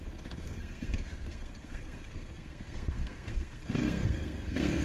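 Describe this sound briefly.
Dirt bike engine running under way on a rough forest trail.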